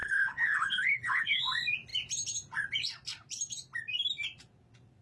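White-rumped shama (murai batu) singing: a fast, varied run of clear whistled phrases that turns to harsher rasping notes, then stops abruptly near the end.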